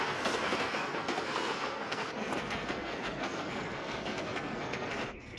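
A passenger train running on the rails, its wheels clacking regularly over the rail joints, slowly fading. Near the end a short, loud rising sweep cuts in.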